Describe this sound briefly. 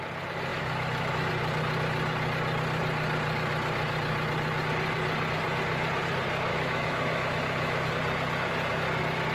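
John Deere farm tractor engine running steadily at a loud, even level, heard from the driver's seat.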